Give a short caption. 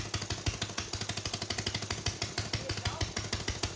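Homemade 3D-printed single-cylinder four-stroke engine running on its own with a fast, rough, even firing beat.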